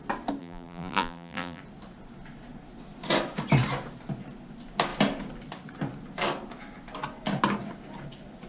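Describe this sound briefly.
Scattered plastic clicks and knocks from a GE dryer's plastic control panel being pushed and pried at its tabs with a screwdriver.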